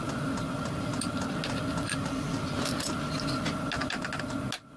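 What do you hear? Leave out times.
Scattered sharp metallic clicks and light taps of small steel number punches and tooling being handled in a clamped steel fixture, over a steady workshop hum.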